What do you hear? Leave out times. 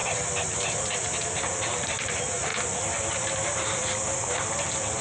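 Steady high-pitched drone of insects chirping.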